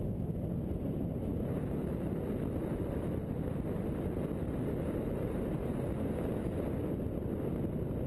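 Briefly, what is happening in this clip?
Wind rushing over a camera microphone during paraglider flight: a constant, loud, low rumbling noise with nothing else standing out.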